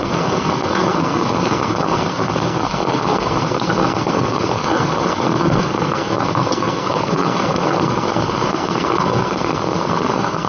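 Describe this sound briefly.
Heavy rain falling on a camper van, heard from inside the cabin as a steady, dull patter, with a few faint sharper ticks.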